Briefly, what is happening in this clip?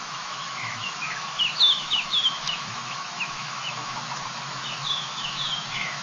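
Birds calling in the bush.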